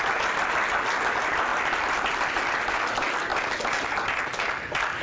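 Audience applauding, a dense patter of clapping that tapers off near the end.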